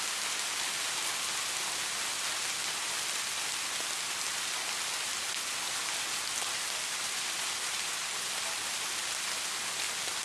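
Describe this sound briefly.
Steady rain.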